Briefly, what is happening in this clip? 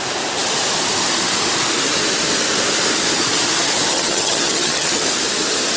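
Waterfall running strong: a steady, even rush of falling water.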